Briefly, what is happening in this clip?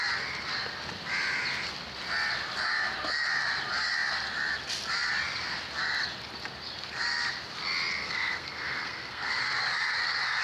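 A group of pigs feeding on scattered food scraps.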